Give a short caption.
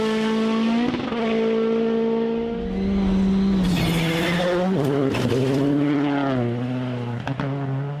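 World Rally Car engines, 1.6-litre turbocharged four-cylinders, at full throttle on gravel stages, one car after another. The pitch climbs and drops back at each gear change, with a few sharp cracks along the way.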